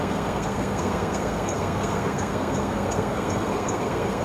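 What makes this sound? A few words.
insect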